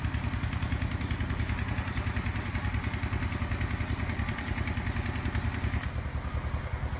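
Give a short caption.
A small engine running steadily with a low, even drone.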